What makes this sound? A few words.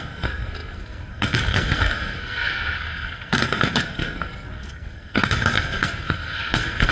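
fireworks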